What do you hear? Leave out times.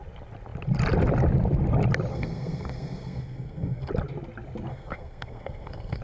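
A scuba diver's regulator heard underwater.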